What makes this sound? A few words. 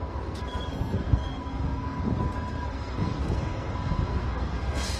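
diesel locomotive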